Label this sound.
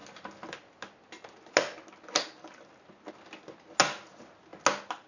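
laptop case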